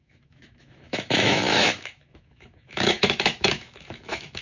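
Packing materials of a gift basket being handled: a loud rasp lasting just under a second, then a couple of seconds of sharp crinkling and rustling.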